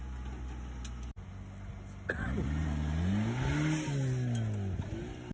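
Modified off-road competition 4x4's engine idling steadily, then, after a cut, revving up and easing back down over about two and a half seconds.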